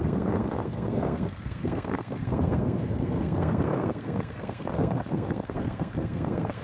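New Holland TS115A tractor's six-cylinder diesel engine running, with wind buffeting the microphone.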